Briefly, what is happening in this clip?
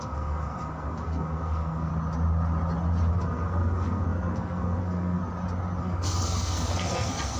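Inside a LiAZ 5292 city bus: the engine runs with a steady low drone, and a few sharp knocks and rattles come from the cabin.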